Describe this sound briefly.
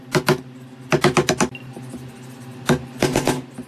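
Wooden mallet striking a wood-handled chisel, chopping small recesses into a board. The sharp taps come singly and in quick runs of several, with short pauses between, over a faint steady hum.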